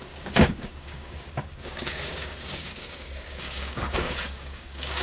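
Handling and rummaging sounds: a knock about half a second in, a small click, then uneven rustling with another knock, as items are reached for and picked up.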